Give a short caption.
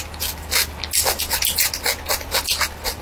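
Close-miked crunching of a raw cucumber stick being bitten and chewed.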